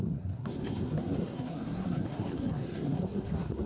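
Gusty wind buffeting the microphone in a snowstorm, a heavy uneven low rumble; a little under a second in, a steady hiss of wind joins it.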